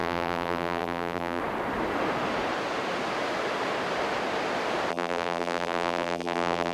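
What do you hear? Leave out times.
Ocean surf breaking on a beach: a steady rush of waves that swells and eases.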